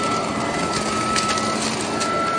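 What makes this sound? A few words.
leaf blower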